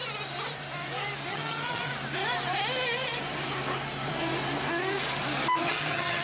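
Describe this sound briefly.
Several radio-controlled truggies racing on a dirt track, their motors whining and rising and falling in pitch as they accelerate and slow through the turns, over a steady low hum.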